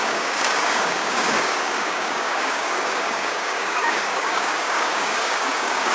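Steady rushing of a shallow, fast-flowing river running over stones, with faint splashing as a grizzly bear wades through it.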